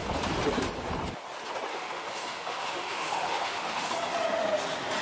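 Passenger train carriages rushing past close by, the wheels clattering over the rail joints. A deep rumble drops away about a second in, and a faint wheel squeal sounds near the end.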